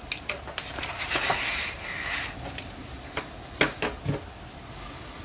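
A few faint clicks and taps with a soft rustle in between, the sharpest click about three and a half seconds in: a hand handling a pen over paper.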